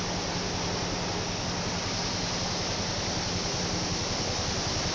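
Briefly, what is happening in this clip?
Tissue-paper production machinery running: a loud, steady, even noise with a low hum underneath.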